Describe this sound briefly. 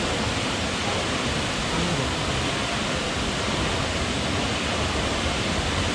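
Tall waterfall plunging into a plunge pool: a steady, unbroken rush of falling water.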